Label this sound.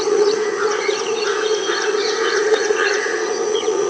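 electric locomotive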